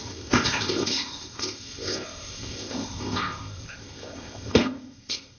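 Metal slotted spoon scraping and clinking against a steel cooking pot as peas and potatoes are stirred into sizzling oil-and-tomato masala. The knocks of the spoon come irregularly over a steady frying hiss, which dies down near the end.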